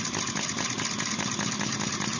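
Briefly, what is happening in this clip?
Small twin-cylinder V2 flame-licker (vacuum) engine running, a rapid, even train of clicks from its cylinders drawing in the flames.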